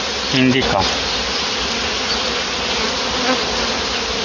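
Honeybees from an open hive, a steady buzzing.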